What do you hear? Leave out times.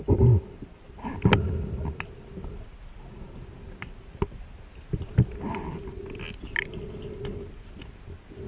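Scuba regulator exhaust bubbles from a diver's exhalations underwater.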